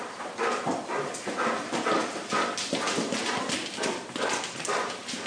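A dog's claws clicking on a concrete floor, mixed with a person's footsteps, as dog and handler walk together at heel: a stream of short, irregular clicks, several a second.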